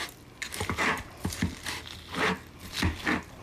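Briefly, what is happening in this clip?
Plastic bear-claw meat shredders tearing apart cooked chicken breasts and knocking against a plastic cutting board.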